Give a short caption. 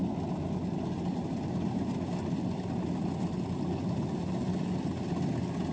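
Kubota combine harvester running steadily as it cuts and threshes ripe rice, its engine and threshing works a continuous drone that grows a little louder as the machine comes closer.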